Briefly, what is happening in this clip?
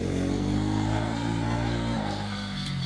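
Small quad ATV engine running at high revs as it rides off a jump ramp, holding a fairly steady pitch.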